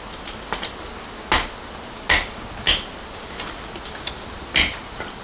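Wood campfire crackling: a handful of sharp, irregular pops and snaps from the burning wood, four of them louder than the rest.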